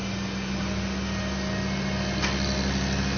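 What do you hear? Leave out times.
Steady mechanical drone of aircraft ground machinery running beside a parked Boeing 747, a constant low hum with a strong single tone.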